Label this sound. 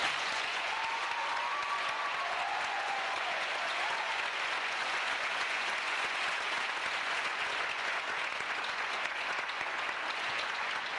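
crowd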